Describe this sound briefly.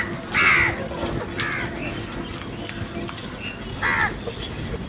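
House crows cawing around a food bowl.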